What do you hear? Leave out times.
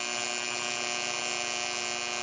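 AC TIG welding arc from a Sanjoe TIG200 AC/DC welder, building up aluminium: a steady, loud buzz at one fixed pitch over a hiss.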